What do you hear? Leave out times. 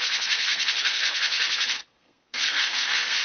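Balsa wood block rubbed in circles on 120-grit wet-and-dry sandpaper over a glass board, lapping it flat: a steady, scratchy sanding rasp.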